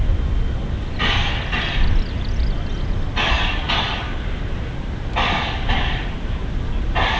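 Steam locomotive W934 moving slowly, its exhaust chuffing in pairs about every two seconds.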